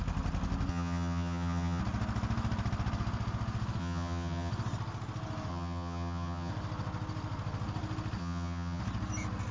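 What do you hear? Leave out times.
Farm tractor's diesel engine running steadily under load while pulling a tillage implement across a field, heard from the driver's seat close to the vertical exhaust.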